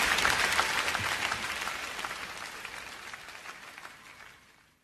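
Live concert audience applauding, many hands clapping, fading out steadily to silence over about five seconds.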